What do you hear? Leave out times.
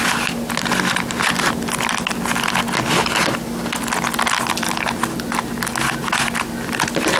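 A 3x3 Rubik's cube being twisted by hand.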